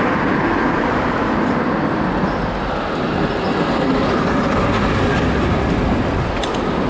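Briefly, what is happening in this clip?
Wind rushing over the microphone of a camera riding on a moving bicycle, mixed with city street traffic noise.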